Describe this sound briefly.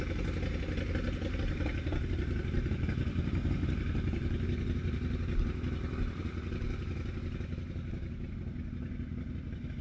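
An engine idling steadily at an unchanging speed.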